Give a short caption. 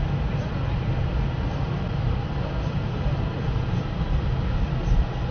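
Steady low rumble and hum of marina ambience, even throughout.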